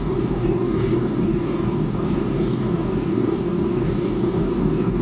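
Klarstein AeroVital air fryer running mid-cook: the steady hum of its circulating fan, with a constant low tone.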